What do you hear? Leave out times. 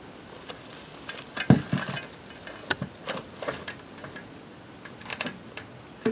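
Handling of a light aluminium ladder and tie-down straps on the ground: scattered faint clicks and knocks.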